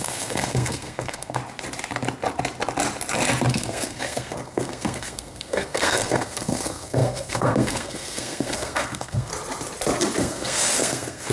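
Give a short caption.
Scissors slicing and tearing packing tape on a cardboard box, with cardboard and tape crinkling in irregular bursts and sharp clicks as the box is handled and its flaps pulled open.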